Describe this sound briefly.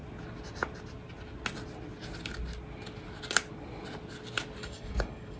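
Small scissors snipping a leathery blood python eggshell: a few faint, scattered snips and clicks over a faint steady hum.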